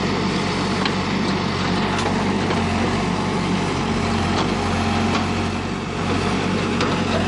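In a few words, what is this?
backhoe loader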